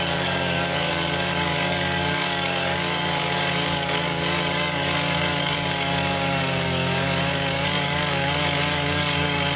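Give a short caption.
Small single-cylinder petrol engine of a CY50 mini rotary tiller running at high speed while its tines churn hard, uncultivated soil. The engine note is steady, with slight dips in pitch a few times as the tines dig in under load.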